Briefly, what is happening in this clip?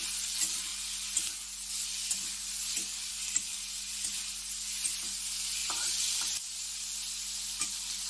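Potatoes, onion and green capsicum sizzling in hot oil in a kadai, a steady hiss throughout.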